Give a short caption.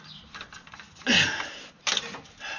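Scattered light clicks, scrapes and rustles of gloved hands working at a newly bolted-on clutch pressure plate under a VW New Beetle.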